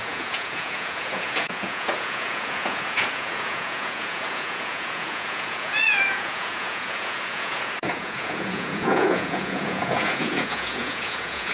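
Domestic cats meowing a few times over a steady hiss of light drizzle, with a high pulsing buzz behind; the loudest call comes about eight and a half seconds in.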